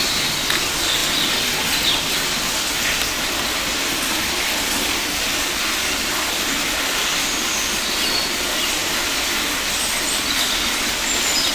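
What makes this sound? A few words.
toy drill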